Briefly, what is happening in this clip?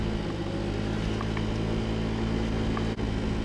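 Honda Ruckus scooter's 49cc single-cylinder four-stroke engine running steadily while riding at street speed.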